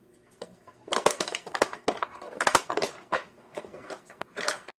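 Irregular rustling and scraping crackles with a few sharp clicks, close against the microphone: a phone being handled, its lens covered. They start about a second in and cut off abruptly near the end as the recording stops.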